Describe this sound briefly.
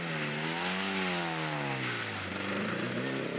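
A rally car's engine revving hard as the car drives past at speed, its pitch rising and falling with throttle and gear changes.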